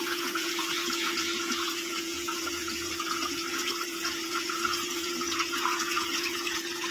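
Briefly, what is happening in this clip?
Water pouring from a plastic pipe into a shallow concrete tank, a steady splashing rush, with a steady hum underneath.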